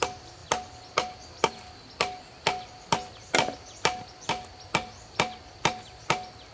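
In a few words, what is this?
strikes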